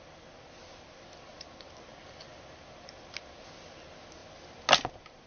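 A few faint clicks and ticks from makeup tools and containers being handled, with one sharp, louder click about five seconds in, over a steady hiss.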